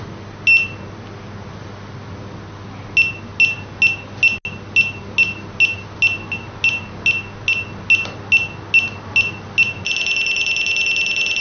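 Refrigerant leak detector (Aprvtio WJL-6000PRO) beeping from its built-in buzzer: a single high beep, then a steady run of high beeps at a little over two a second. About nine seconds in, the beeps merge into one continuous alarm tone for about two seconds, then break back into quicker beeps. This is the detector's alarm signalling refrigerant at its probe tip.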